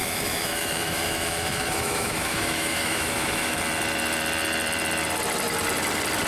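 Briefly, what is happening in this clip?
Several small moped engines running as a group rides along the road, the engine note rising and falling with the throttle. The sound changes abruptly a few times as the mix of nearby bikes shifts.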